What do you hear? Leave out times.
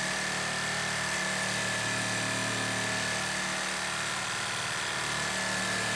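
Makita 36-volt brushless reciprocating saw on its lowest speed setting, cutting through a metal pipe with an 18-teeth-per-inch blade that is dulling as it cuts. The motor and blade make a steady, loud run with a high-pitched tone held above it.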